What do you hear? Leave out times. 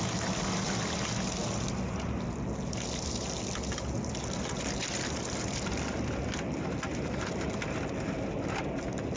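Steady low wind rumble on the microphone, with scattered light clicks and taps as blue crabs are shaken out of a plastic bucket into a wire crab cage.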